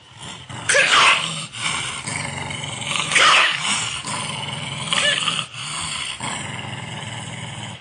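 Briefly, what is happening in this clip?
Corgi growling and grumbling continuously, a low vocal rumble broken by about four short, sharp yips.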